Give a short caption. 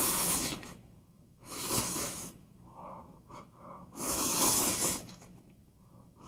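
A person slurping ramen noodles off a bowl.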